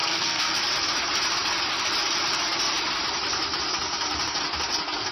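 A troupe of drummers beating hand-held frame drums with thin sticks: a loud, dense, fast stream of strokes that cuts off near the end.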